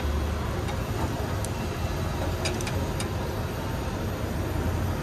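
A few light clicks and taps of chopsticks and utensils against dishes, the clearest around two and a half seconds in, over a steady low hum of room noise.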